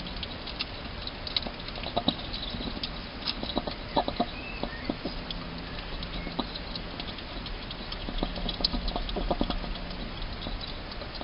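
European hedgehog crunching dry pellet food from a bowl: quiet, irregular clicky crunches in short runs, under a steady faint hiss.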